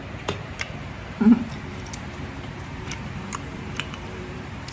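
A person chewing a sesame-salt flatbread with small scattered mouth clicks and smacks, and a short 'mm' hum about a second in.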